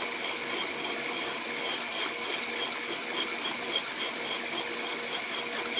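Packard Precision 12-speed drill press running steadily, its chuck spinning a short length of 1/8-inch pipe while a hand file is held against it to turn it down to a smaller diameter. The motor sound is steady, with a faint steady whine and a light repeating tick.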